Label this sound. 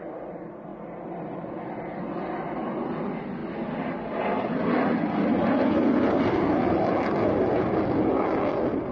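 jet engine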